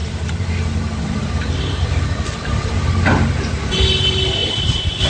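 Road traffic going by: a steady low rumble of vehicle engines, with a brief sharp sound about three seconds in and a high steady tone joining about three and a half seconds in.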